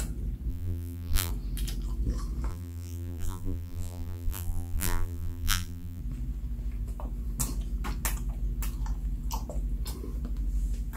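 A person biting into and chewing a large filled bread pastry close to the microphone, with irregular crackles and wet mouth clicks.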